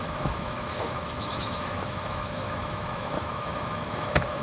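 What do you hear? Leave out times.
Outdoor trail background.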